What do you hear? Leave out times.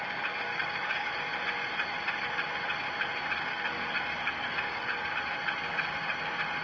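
HO scale model diesel locomotives (an SD50 and a Dash 9) running past with their onboard diesel engine sound: a steady engine drone with a regular light clicking.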